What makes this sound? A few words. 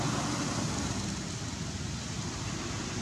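engine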